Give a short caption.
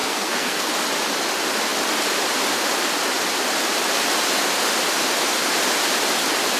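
Whitewater river rapids rushing: a steady, unbroken rush of water.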